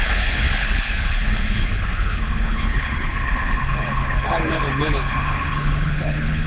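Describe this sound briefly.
Cabin sound of a BMW E36 328is's straight-six engine at track pace, its pitch rising and falling as the driver works the throttle, over a steady bed of road and wind noise.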